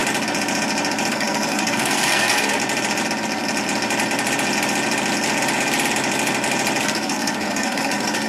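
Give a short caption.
OBR 57cc twin-cylinder two-stroke engine of an RC buggy running steadily at idle.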